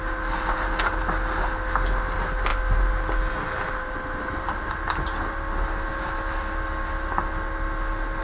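Steady low electrical hum with a few faint, scattered ticks as a garment is pulled on over clothing.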